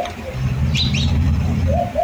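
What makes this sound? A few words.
pigeon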